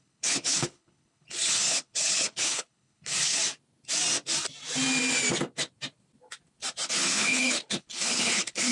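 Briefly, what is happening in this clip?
Handheld power drill run in many short stop-start bursts.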